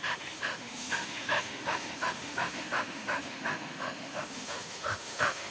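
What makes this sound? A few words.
dog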